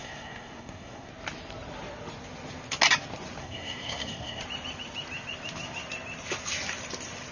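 A spoon and ladle knock and scrape against steel plates while sticky halwa is served and spread onto a banana leaf, with one short loud clatter about three seconds in. Then a bird gives a quick run of about fifteen chirps, each a little lower than the last.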